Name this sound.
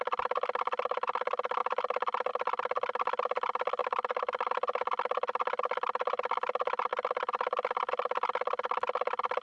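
buzz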